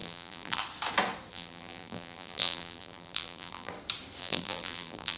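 Bar clamps being tightened by hand on a glue-up: a run of short, irregular scrapes and clicks as the screw handles are turned.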